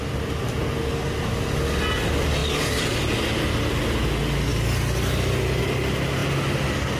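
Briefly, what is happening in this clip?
Street traffic going by.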